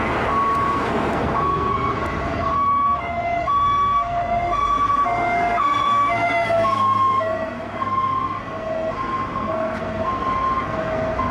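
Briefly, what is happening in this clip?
Police car sirens.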